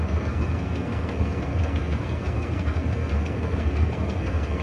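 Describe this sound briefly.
Cab sound of an X class diesel-electric locomotive under way: a steady low engine rumble with wheels clicking over rail joints and pointwork.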